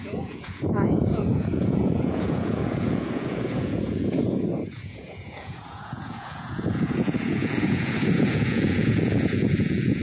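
Wind buffeting the microphone over small waves breaking and washing up a sand beach. The wind eases briefly about halfway through.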